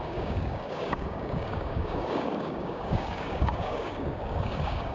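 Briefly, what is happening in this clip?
Shallow, stony river running over rocks: a steady rush of water with scattered small splashes, with wind buffeting the microphone.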